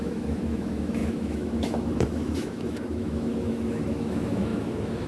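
Steady hum of a motor running, such as a fan, with a few faint ticks and one sharp click a little over one and a half seconds in.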